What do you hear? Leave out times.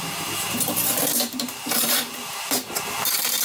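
Handheld angle grinder working the edges of plasma-cut mild steel plate.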